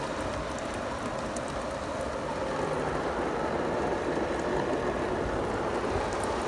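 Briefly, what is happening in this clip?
Water spray from a garden hose hitting a clear plastic croissant box, a steady rain-like patter on the plastic.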